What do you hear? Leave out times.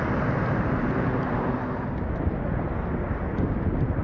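A freight train and its diesel locomotives running, a steady loud rumble with a faint engine hum.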